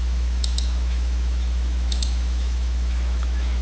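Computer mouse clicks, two quick pairs about a second and a half apart, opening a software drop-down menu and picking an option, over a faint steady low hum.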